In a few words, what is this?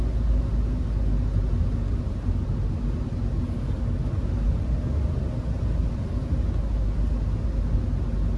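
car interior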